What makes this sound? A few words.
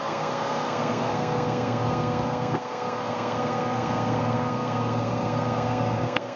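motorboat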